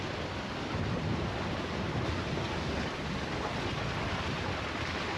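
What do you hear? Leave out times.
Steady rushing noise of a Tesla Model Y driving along a wet, muddy dirt road: wind over the microphone mixed with tyre noise.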